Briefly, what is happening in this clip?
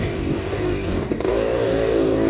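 Yamaha YZ465G two-stroke single-cylinder motocross engine under hard riding, its pitch repeatedly climbing as the throttle is opened and dropping back at gear changes and on and off the throttle.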